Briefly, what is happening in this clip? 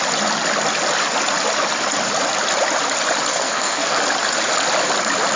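Shallow, rocky river running steadily over a low riffle, an even rush of water.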